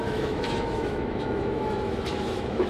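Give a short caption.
Electric S-Bahn commuter train heard from inside the carriage: wheels rumbling on the rails under a motor whine that slowly falls in pitch as the train slows. A few sharp clicks from the wheels run through.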